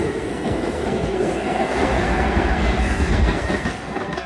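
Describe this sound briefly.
R142 subway train pulling out of the station. Its motors give a whine in steps as it starts off.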